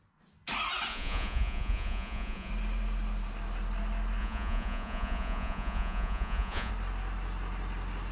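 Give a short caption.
Vehicle engine running.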